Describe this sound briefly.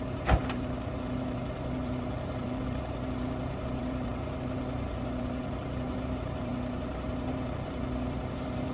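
Rear-loader garbage truck idling at the curb.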